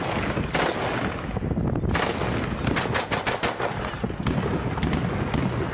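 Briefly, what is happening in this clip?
Automatic gunfire in a firefight: shots crack in quick strings and overlap.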